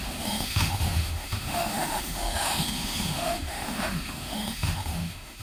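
Small DC gear motors of an Arduino line-follower robot running as it drives along the paper track, with a few faint light knocks; the sound fades out near the end.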